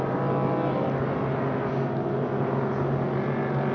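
Engines of several 6-litre-class racing powerboats running steadily, their tones blending into one drone.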